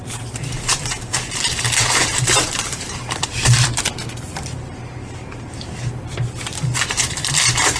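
Foil trading-card packs being torn open and crinkled by hand, in several short rustling bursts with a quieter spell in the middle.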